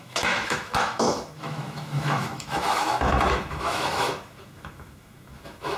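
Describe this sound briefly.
A plastic Tefal electric kettle being handled: irregular knocks and clicks of plastic against the worktop and power base, with a few short scraping sounds.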